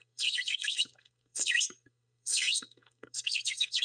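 Small bird chirping: four bursts of quick, high chirps with short silences between them.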